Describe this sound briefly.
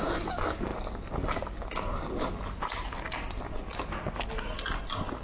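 A person chewing soft boiled dumplings, with wet smacking mouth sounds and frequent irregular clicks.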